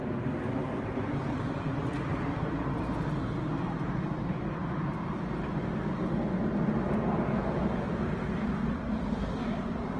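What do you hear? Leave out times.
Boeing E-3A Sentry's four TF33 turbofan engines running as the aircraft moves along the airfield at a distance.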